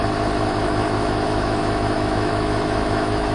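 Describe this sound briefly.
12-volt portable tire inflator running steadily as it pumps up a spare tire: an even motor-and-piston drone with a fast, regular low pulsing.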